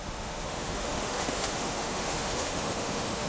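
Steady rushing water noise of sea surf washing over rocky shallows, growing a little louder about a second in.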